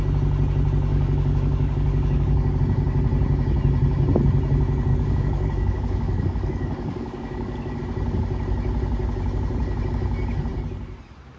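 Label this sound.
car engine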